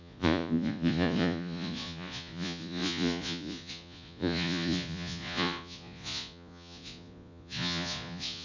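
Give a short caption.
Hard plastic Buster Cube treat-dispensing toy being nosed and rolled around by a corgi, the small treats inside rattling and the cube clattering in repeated bursts.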